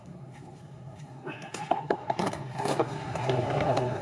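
Kitchen items being handled and set down: a scatter of knocks and clicks starting about one and a half seconds in, over a steady low hum.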